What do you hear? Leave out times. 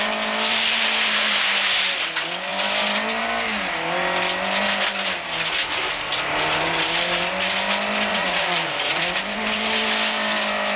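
Group H rally car engine heard from inside the cabin, revving hard and repeatedly dropping in pitch and climbing again with each gear change or lift-off along a gravel stage.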